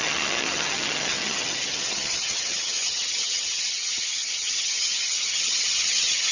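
Compressed air hissing out of a portable air compressor's tank as it is emptied, a steady unbroken hiss.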